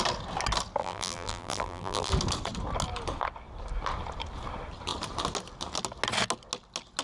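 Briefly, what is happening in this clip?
Airsoft gunfire: rapid strings of sharp cracks and clicks in clusters, with short quieter gaps between the clusters.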